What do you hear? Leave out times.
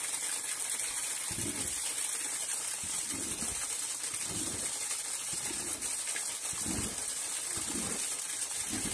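Steady rush of running water.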